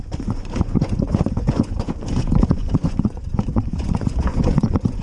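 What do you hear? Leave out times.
Mountain bike descending a rough downhill trail: a dense, continuous rattle and clatter of knocks as the tyres, chain and suspension hammer over rocks and roots, easing briefly a few times.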